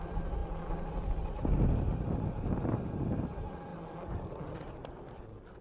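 Electric mountain bike under way: the Bafang BBSHD mid-drive motor whines steadily under power, with wind rushing on the microphone and the tyres on the trail. The rushing gets louder from about one and a half to three seconds in.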